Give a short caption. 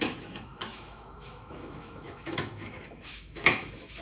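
Stainless steel surgical retractor bars and clamps clicking and knocking against each other as they are fitted and tightened together, in irregular sharp clinks.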